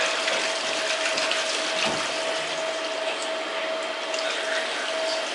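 Toilet flushing above, with water rushing down the drain through the PVC elbow and cast-iron stack, heard from below as a steady rushing that sets in suddenly. It is a leak test of the toilet's newly fitted waxless seal.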